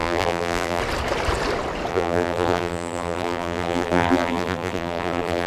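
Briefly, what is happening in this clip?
Fast riffle water of a trout river rushing steadily.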